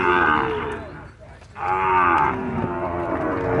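Young zebu cattle in a crowded pen mooing: one call lasting about a second at the start, then a second call about two seconds in.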